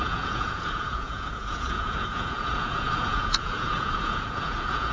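Strong wind buffeting the camera microphone, mixed with the steady hiss of skis sliding up a drag-lift track on wind-packed snow. A single sharp click comes about three and a half seconds in.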